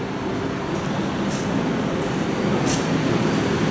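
Hydraulic elevator running as the car travels away: a steady mechanical hum with several low tones, growing slightly louder.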